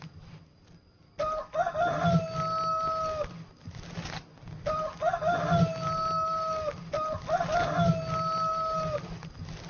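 A rooster crowing three times in a row, each crow a few short broken notes that settle into one long held note.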